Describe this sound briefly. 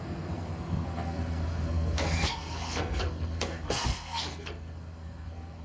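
Mazak VCC-5X 20K's automatic tool changer swapping a tool in the spindle.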